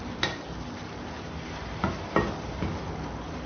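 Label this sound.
frying food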